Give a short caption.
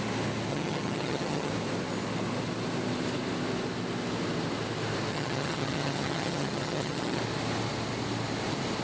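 Modern diesel tractors driving past one after another in a convoy: a steady mix of engine drone and tyre noise.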